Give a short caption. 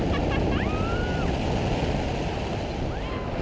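Wind rushing over the camera microphone during a tandem parachute descent, as a steady dense roar.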